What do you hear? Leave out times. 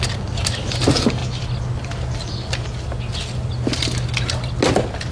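Handling noise of a backflow test kit's differential pressure gauge and hoses being lifted out and held up: a few light knocks and clicks.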